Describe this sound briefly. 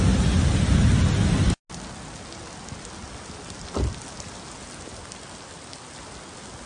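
Steady rain falling on a wet street, with a few scattered sharp drop taps.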